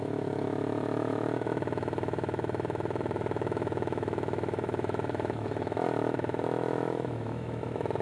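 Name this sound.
motorcycle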